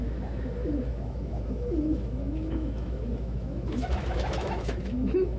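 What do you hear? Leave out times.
Several domestic pigeons cooing, low coos rising and falling and overlapping one another.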